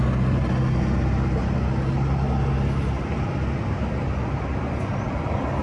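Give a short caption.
Street traffic: cars driving past, engine hum and tyre noise rising and fading.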